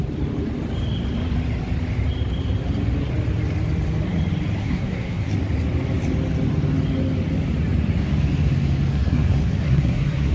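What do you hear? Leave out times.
Dense road traffic: cars and buses running past in a steady, loud rumble of engines and tyres.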